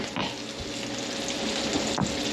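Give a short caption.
Wahoo pieces frying in butter in a skillet, a steady sizzle.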